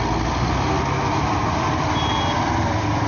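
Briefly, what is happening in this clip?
Diesel engine of a loaded Ashok Leyland lorry running slowly round a hairpin bend, growing louder as it comes closer.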